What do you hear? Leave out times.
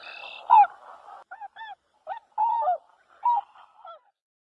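Swan calling: a string of short honks at irregular intervals, some coming close together in pairs.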